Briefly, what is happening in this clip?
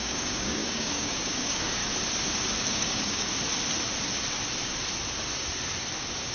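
A steady, high-pitched hiss that runs on evenly.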